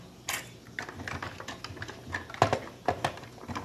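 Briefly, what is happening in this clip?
Irregular plastic clicks and knocks of a Paw Patrol Marshall toy fire truck being handled, its ladder moved and the figure fitted in.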